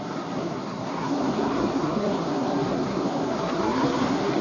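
Rushing river water tumbling over rocks in small rapids, a steady noise.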